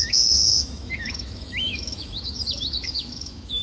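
A loud, high insect trill that breaks briefly and then stops just under a second in, followed by a bird's quick, sweeping chirps and calls.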